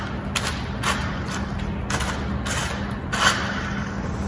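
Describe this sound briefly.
Small radio-controlled car's electric motor whirring in several short bursts as it is test-driven a little way over a debris-strewn concrete floor, over a steady low hum.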